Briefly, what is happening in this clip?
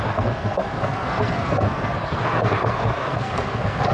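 Bicycle in motion: steady road noise from the tyres and frame, broken by many irregular clicks and rattles as the bike runs over the road surface.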